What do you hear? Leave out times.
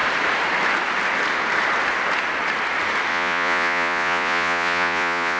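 Concert audience applauding steadily in a large church.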